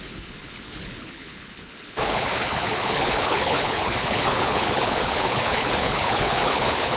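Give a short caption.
Hail and heavy rain falling.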